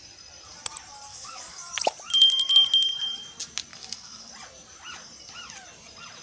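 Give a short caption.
A broken wooden broom-handle stub being worked out of the hole in a wooden broom head: a sharp click.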